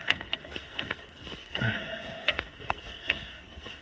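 Steel turnbuckle on a tractor's three-point-hitch chain being turned by hand to tighten it: a handful of irregular light metal clicks and clinks as the turnbuckle and chain links shift.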